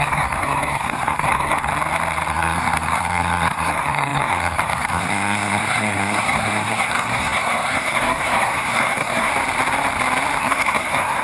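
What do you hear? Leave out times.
Race boat engine running at speed under heavy rushing spray and wind noise, its note wavering up and down.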